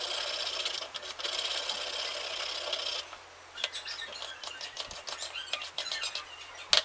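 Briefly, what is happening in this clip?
Small-scale metalwork by hand, sped up fourfold: a needle file scraping a small metal part, with scattered sharp clicks of tools being picked up and set down.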